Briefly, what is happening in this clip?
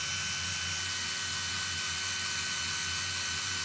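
DeWalt XR cordless drill spinning a LEGO boxer engine model, its plastic pistons and crankshaft whirring.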